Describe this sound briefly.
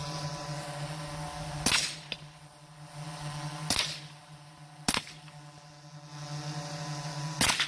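Four pistol shots at uneven spacing.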